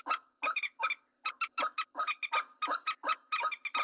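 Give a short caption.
Common moorhen calls played as a bird lure.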